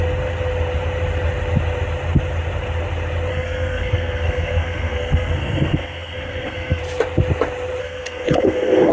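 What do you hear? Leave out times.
Steady machine hum: a constant low rumble with a level mid-pitched tone, broken by scattered sharp clicks and knocks.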